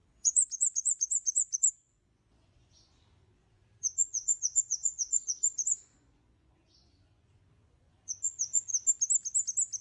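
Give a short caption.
Scarlet-backed flowerpecker singing.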